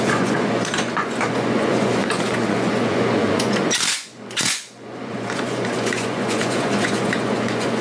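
Screws on a Yamaha QT50's rear gear case being tightened with a 19.2-volt cordless drill/driver: small clicks of the tool and parts over a steady hum, with two sharp, loud clacks about halfway through.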